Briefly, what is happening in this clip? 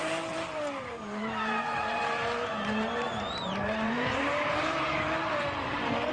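Two drift cars, a Nissan R33 Skyline and an RB25-engined Nissan S13, drifting in tandem: both engines rev up and down with the throttle while the tyres squeal and scrub without a break.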